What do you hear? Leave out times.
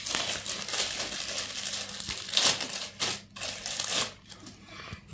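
Plastic packaging crinkling and rustling as it is handled.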